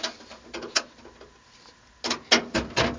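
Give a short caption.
Screwdriver clicking and scraping against a screw and the washer's valve mounting plate as the plate is pulled into line with its screw hole.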